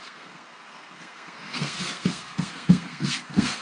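Hands smoothing and patting two cotton quilting squares flat on a cutting mat: soft fabric rustling with a few light taps, starting about two seconds in.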